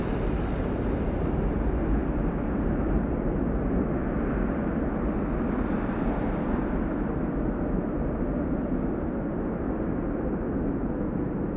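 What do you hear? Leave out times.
Boeing 777F freighter landing.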